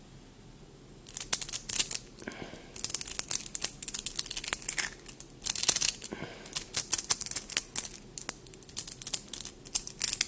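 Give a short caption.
Small neodymium magnetic balls clicking and crackling against each other as a clump of them is squeezed and worked in the fingers.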